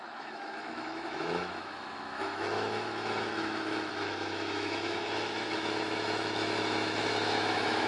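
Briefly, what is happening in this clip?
G240 tractor's engine working under load as the tractor, fitted with a rear Garda blade, pushes chopped silage across the trench silo.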